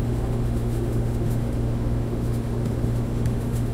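Pencil writing on paper: faint, irregular scratching strokes as words are written out by hand, over a steady low hum.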